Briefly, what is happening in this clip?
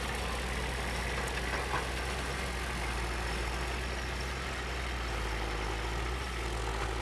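Kubota compact tractor's diesel engine running steadily under load while it drives a PTO rotary tiller through bare soil.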